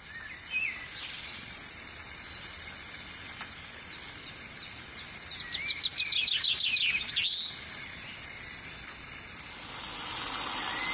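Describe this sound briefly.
Songbirds singing repeated rapid trills over the steady splash of water welling up and churning at the surface of a garden pond.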